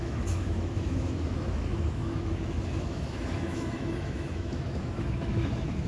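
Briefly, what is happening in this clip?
Double-stack intermodal freight train's container well cars rolling past at track speed: a steady, loud rumble and clatter of steel wheels on rail, with a few sharp knocks.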